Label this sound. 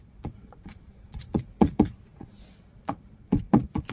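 tool tapping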